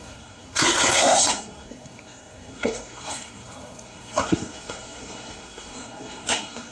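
Water poured from a steel cup into a glass bowl of rice, a short splash about a second in, followed by several light clinks and knocks of steel and glass dishes.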